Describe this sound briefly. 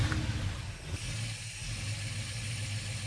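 Freshly rebuilt Pontiac 400 V8, stroked to 470 cubic inches, firing for the first time.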